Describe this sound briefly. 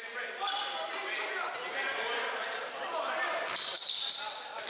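Basketball game in a gym: rubber-soled sneakers squeaking on the hardwood court, the ball bouncing, and players' and spectators' voices calling out, all echoing in the large hall.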